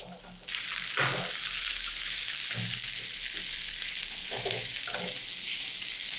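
Sliced onion sizzling in melted butter in a nonstick frying pan, a steady hiss that starts suddenly under a second in, with a few soft scrapes as a silicone spatula stirs it.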